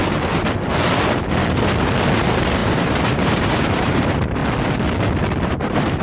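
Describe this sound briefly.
Wind buffeting a phone's microphone.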